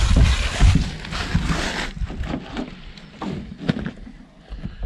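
Nylon tent strap pulled snug through its buckle: a rasping slide for about two seconds with a few knocks of handling, then softer rustles and clicks.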